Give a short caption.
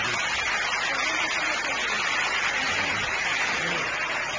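Audience applauding steadily, with voices mixed in.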